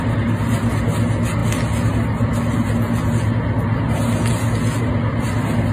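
Steady low mechanical hum, with a few faint brief rustles.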